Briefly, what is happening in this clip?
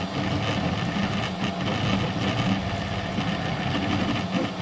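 Delta 3D printer printing at very high speed, its carriages running back and forth in a steady, rapidly fluttering mechanical noise. It has a raspy edge that comes from its cheap linear bearings.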